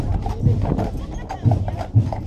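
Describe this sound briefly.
Hooves of a pair of heavy draught horses clip-clopping on asphalt as they walk, pulling a wagon, over the chatter of a crowd.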